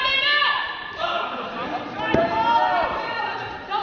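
Raised voices shouting in a large gym hall, with one short thump a little past two seconds in.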